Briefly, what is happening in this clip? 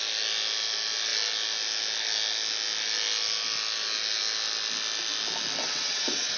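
Electric hair clipper running with a steady hum, cutting hair over a comb at the back of the neck.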